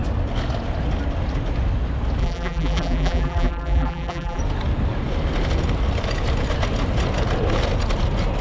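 Steady low rumble of wind buffeting the microphone and road noise from a moving bicycle, with a few faint ticks.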